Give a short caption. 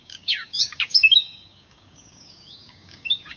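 A songbird singing in repeated phrases.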